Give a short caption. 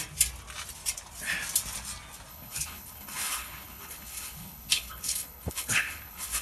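Scattered metallic clinks and knocks from a stainless exhaust pipe being pushed into its slip joint and worked against its hanger.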